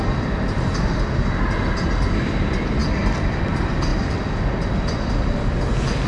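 Low, steady rumble of a large hall's ambience, with soft footsteps on a concrete floor about twice a second at a walking pace.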